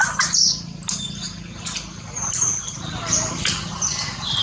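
A macaque gives a short, high-pitched call right at the start, then faint bird chirps and a few light ticks follow.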